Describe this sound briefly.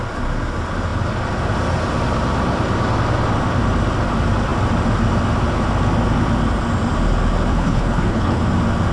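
Mercedes-Benz Citaro C2 G articulated bus running, a steady engine hum and rumble.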